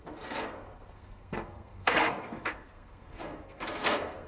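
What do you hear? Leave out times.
Cast iron cooking grates being set back into a propane gas grill, clanking and scraping against the grill's metal frame and each other several times.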